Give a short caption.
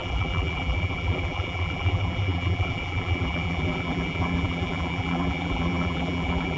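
Single-engine light propeller plane's engine and propeller running steadily, heard from inside the cockpit as the plane rolls down the runway.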